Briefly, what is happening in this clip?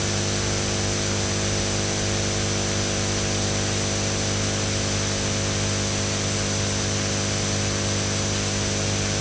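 Steady electrical mains hum with a stack of overtones over constant hiss, unchanging throughout. It is the blank sound track of a silent film transfer.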